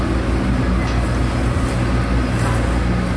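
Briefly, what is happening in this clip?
Steady low machinery drone with a faint steady whine above it.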